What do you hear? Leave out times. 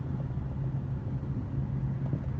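Car cabin noise while driving: a steady low engine hum and road rumble.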